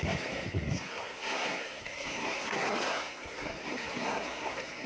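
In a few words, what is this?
lake waves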